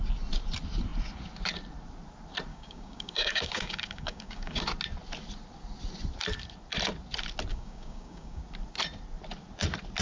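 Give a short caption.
Hands handling a plastic drone and its loose gimbal camera.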